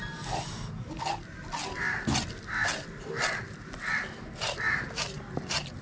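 A bird calling five times in an even series, about one call every two-thirds of a second, over the faint sounds of a knife scoring a whole rohu fish on a wooden block. A couple of sharp taps come near the end.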